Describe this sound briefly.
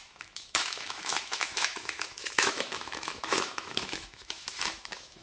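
Foil wrapper of a 2012 Topps Gypsy Queen baseball card pack being torn open and peeled apart by hand, crinkling and crackling irregularly.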